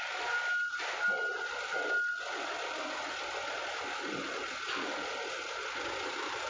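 A vehicle warning beeper sounds one high tone about every half second and stops about two seconds in. Under it runs the steady noise of a truck's engine as the truck moves slowly.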